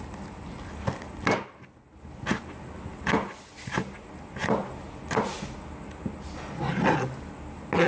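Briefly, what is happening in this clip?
Chef's knife chopping bilimbi (cucumber tree fruit) on a cutting board.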